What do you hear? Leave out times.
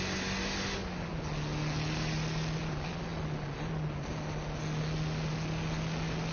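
Drift car heard from on board, its engine revving up and down again and again as the car slides, over a constant hiss of tyre squeal.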